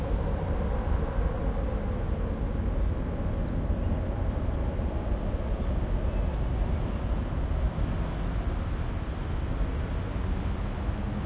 Jet airplane take off with strong ground whoosh.